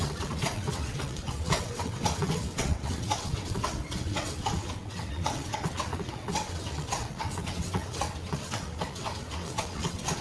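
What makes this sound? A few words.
horse hooves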